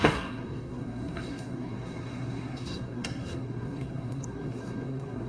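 A metal spoon clatters against a cooking pot at the very start. A few faint clicks follow over a steady low kitchen hum.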